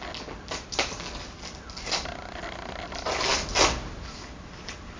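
Paper wrapping being torn and crinkled as a small gift is unwrapped by hand: a few faint, short rips and rustles with pauses between them.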